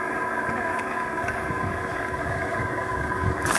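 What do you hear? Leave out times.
Electric bike's geared hub motor whining steadily while riding, over a low wind rumble on the microphone.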